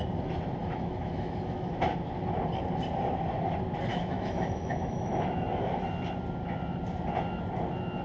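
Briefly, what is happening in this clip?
Steady rumble of heavy construction machinery, with scattered metallic clanks and knocks.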